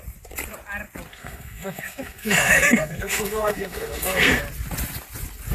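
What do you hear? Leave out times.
Indistinct, low chatter of a group of hikers.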